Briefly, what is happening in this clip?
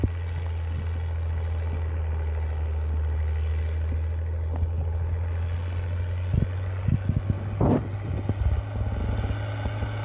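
IMT 5136 tractor's turbocharged diesel engine working under load as it pulls a disc harrow: a steady low drone that grows slowly louder as the tractor comes closer.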